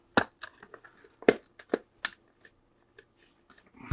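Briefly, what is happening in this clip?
Plastic case of a Commodore 64 power supply being handled and its cover pressed on to test the fit: a run of irregular sharp plastic clicks and knocks, with a few louder ones spread through.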